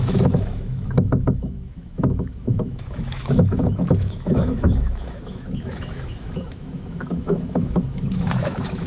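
Water sloshing and slapping against the hull of a plastic fishing kayak, with irregular knocks and clicks throughout over a steady low rumble.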